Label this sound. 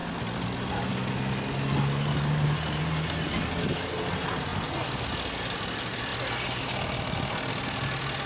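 diesel locomotive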